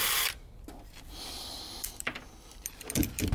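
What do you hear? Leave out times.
Handling noise as work goes on with hand tools: vise grips (locking pliers) clinking and rattling, with scattered sharp clicks and knocks.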